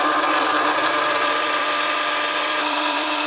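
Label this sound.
angle grinder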